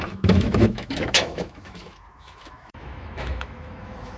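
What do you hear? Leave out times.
Aluminium-edged flight cases being shifted and stacked on a van's carpeted floor: irregular hollow thunks and knocks.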